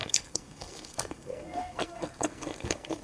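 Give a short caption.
Close-miked chewing of pork curry and rice eaten by hand.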